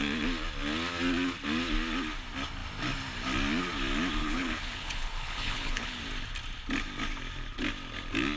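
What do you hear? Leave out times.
Honda CRF450 motocross bike's single-cylinder four-stroke engine revving hard and backing off again and again as it is ridden flat out around a dirt track. Its pitch climbs and drops with each burst of throttle, heard from the rider's helmet camera.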